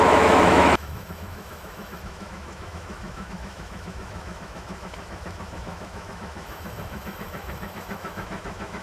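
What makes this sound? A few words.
steam locomotive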